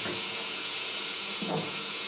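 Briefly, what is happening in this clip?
Water running from a hand-held hose into a stainless steel grooming sink as shampoo lather is rinsed off a dog's coat.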